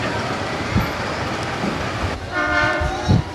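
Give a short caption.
Steady rumble of trains on the tracks.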